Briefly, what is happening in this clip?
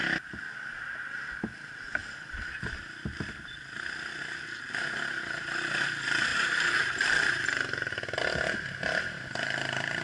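Off-road dirt bike engine running under throttle as it climbs a rocky trail, heard from on board.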